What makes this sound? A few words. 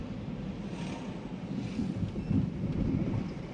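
car interior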